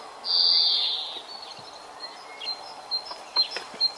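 Woodland ambience: a bird repeating short, high chirps, with a brief high insect-like buzz about half a second in and a few faint taps near the end.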